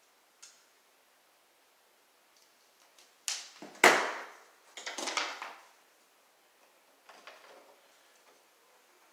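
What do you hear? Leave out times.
Wire strippers cutting and stripping electrical cable to make pigtails: a series of sharp snips and clicks with rustling of the cable.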